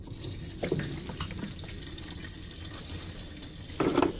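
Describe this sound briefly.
Gasoline pouring from a plastic gas can through its spout into a riding lawn mower's empty plastic fuel tank, a steady fill.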